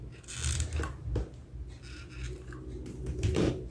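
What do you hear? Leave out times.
Cloth and a plastic bottle being handled while fabric is hot-glued around the bottle: small rubbing, crinkling and clicking sounds.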